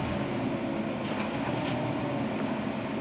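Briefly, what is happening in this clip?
Mercedes-Benz Citaro bus's OM 457 hLA straight-six diesel engine idling steadily, heard from right behind the bus.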